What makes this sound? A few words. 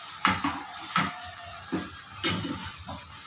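spatula stirring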